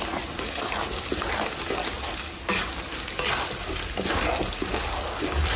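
Spatula stirring and scraping through a thick paste of roasted gram flour and ghee in a steel kadai, faint, with a few sharper scrapes against the pan. The mixture is still hot enough to roast the spices being mixed in.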